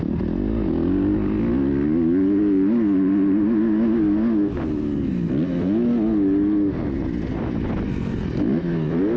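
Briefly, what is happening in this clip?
Kawasaki KX250X's four-stroke single-cylinder engine, heard from on board while ridden on a dirt trail. It revs up and eases off over and over, with brief drops where the throttle is shut.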